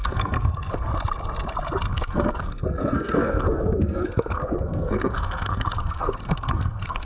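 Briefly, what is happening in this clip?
Underwater sound picked up by a snorkeler's GoPro: water gurgling and sloshing around the camera.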